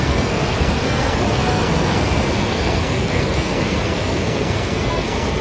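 Steady rushing of white water at a waterfall.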